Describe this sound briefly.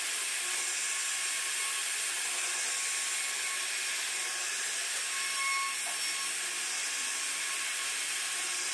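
CNC router spindle running as its cutter carves a relief pattern into a wooden panel: a steady hiss with a faint constant whine, and a few brief swells as the bit cuts.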